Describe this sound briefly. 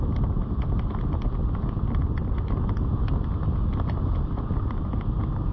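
Loud, steady rumble of wind on the microphone and road noise from a moving vehicle on an unpaved road.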